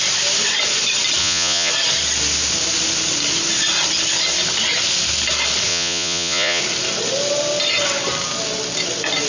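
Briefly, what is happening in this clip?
Fried rice sizzling on a hot teppanyaki griddle as it is stirred and chopped with metal spatulas, with a steady hiss and frequent sharp clicks and scrapes of the spatulas on the plate.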